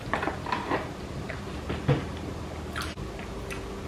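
A person chewing sushi: a few short, irregular chewing clicks and mouth smacks, the loudest about two seconds in.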